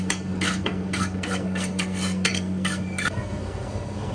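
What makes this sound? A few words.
wok ladle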